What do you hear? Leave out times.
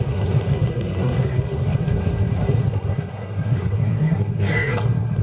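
Steady low rumble under indistinct background voices.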